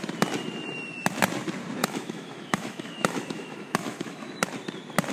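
Aerial fireworks going off: a rapid, irregular series of sharp bangs over a continuous crackling rumble, with a faint high whistle running through.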